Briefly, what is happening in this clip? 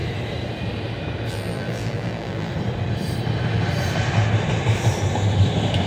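Freight train's autorack cars rolling past at speed: a steady rumble of steel wheels on rail.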